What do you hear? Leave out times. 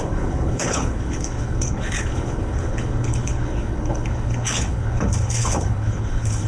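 Metal bar clamps being handled and set on a glued-up board: scattered clicks and rattles.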